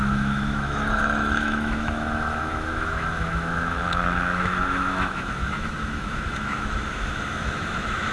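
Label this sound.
car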